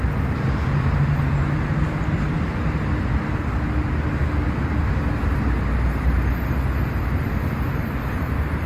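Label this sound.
ambient noise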